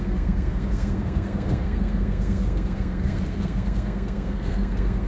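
Diesel multiple unit running along the line: a steady engine drone with a low hum, heard from inside the driver's cab.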